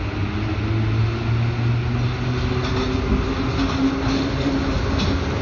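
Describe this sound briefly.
MP73 rubber-tyred metro train running, heard from aboard.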